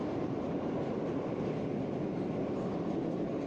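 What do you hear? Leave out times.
Moscow Metro train running through a tunnel, heard from inside the car: a steady, even rumble of wheels and motors with a few faint clicks from the rails.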